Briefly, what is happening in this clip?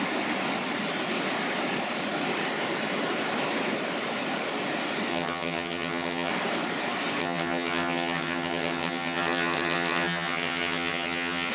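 Mountain river rushing over rocks and small rapids.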